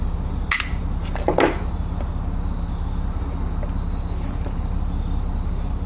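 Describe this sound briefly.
Small plastic housing of a USB-C to 3.5 mm headphone adapter being pried apart by hand: a few faint clicks.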